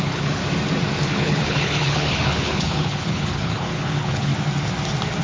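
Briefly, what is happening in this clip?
Pork belly and skewered meats sizzling over a charcoal grill, a steady hiss with a constant low hum underneath.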